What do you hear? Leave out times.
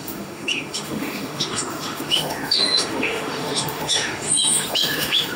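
Small songbirds chirping: scattered short, high chirps.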